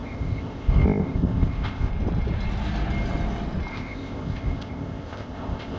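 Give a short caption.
Forklift's warning beeper sounding a steady series of short high beeps while its engine runs as it moves with a car on its forks.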